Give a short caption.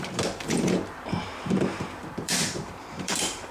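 Hand-tool and wire handling inside a fridge's plastic-lined cooler compartment: a scattered series of light clicks and knocks.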